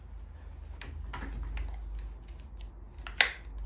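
Small mechanical clicks and rattles from handling a BSA Ultra CLX PCP air rifle as its bolt and clip-in single-shot pellet loader are worked, with one sharp, louder click a little over three seconds in.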